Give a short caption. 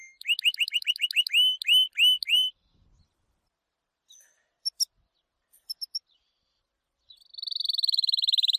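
Domestic canary singing.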